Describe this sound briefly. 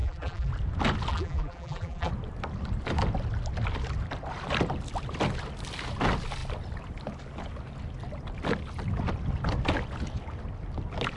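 Water slapping against a kayak's hull in short, irregular splashes over a steady low rumble of wind on the microphone.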